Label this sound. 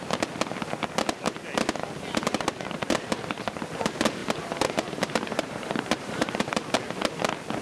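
fireworks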